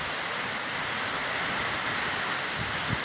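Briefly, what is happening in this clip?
Heavy rain pouring steadily onto a street and nearby surfaces, a dense, even hiss.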